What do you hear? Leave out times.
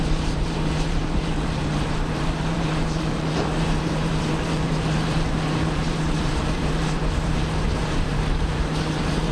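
Caterpillar D8K bulldozer's diesel engine running steadily, a loud constant drone that holds one pitch throughout.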